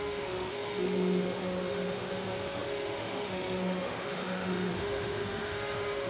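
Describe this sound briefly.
Riccar Vibrance Classic upright vacuum cleaner running on carpet, being pushed back and forth.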